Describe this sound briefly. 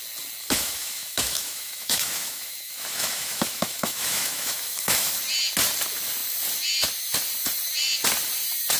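Sharp knocks and snaps at uneven intervals.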